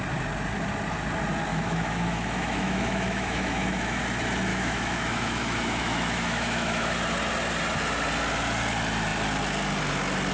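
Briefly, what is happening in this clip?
1926 Ford Model T's four-cylinder flathead engine running steadily as the car drives.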